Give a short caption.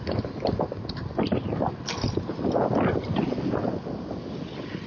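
Gravel bike tyres crunching and rumbling over a loose gravel path, loud and rough.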